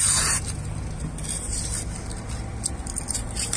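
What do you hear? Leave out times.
Kitchen knife cutting and scraping a red onion on a wooden log-slice board, with small knocks and rustling of onion skin. After a short near-silent pause and a brief rustling stretch.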